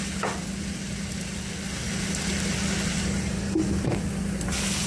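Shredded cabbage and vegetables sizzling softly in a skillet while being stirred with a spatula, with two light knocks about four seconds in as a glass lid is set on the pan.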